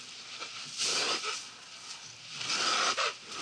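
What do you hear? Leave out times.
Black rhino cow waking from sedation and getting up and pushing into the bush: leaves and branches rustling and snapping, and feet scuffing the sand.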